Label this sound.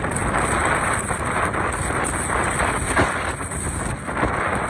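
wind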